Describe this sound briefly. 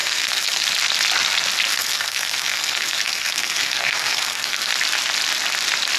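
A steady crackling hiss with a few short, sharp clicks.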